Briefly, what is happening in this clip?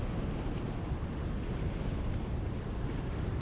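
Steady wind rumble buffeting the microphone of a GoPro action camera while it moves along at speed, mostly low and even throughout.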